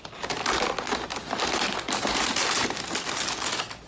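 Wrapping paper crinkling and rustling as it is pulled open from around a wrapped book, in irregular crackles that are loudest about two seconds in, with a short lull near the end.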